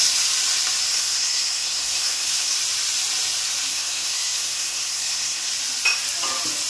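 Sliced red onions frying in oil in a stainless steel kadhai, a steady sizzle. A single sharp click about two-thirds of the way through.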